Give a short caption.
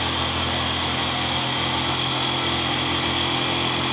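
Corded jigsaw running steadily as it cuts through a thick plastic water-main pipe.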